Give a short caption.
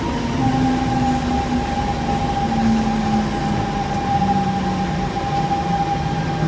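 Siemens C651 metro train running, heard from inside the carriage: steady wheel and track rumble under the whine of its GTO-VVVF traction inverter and motors.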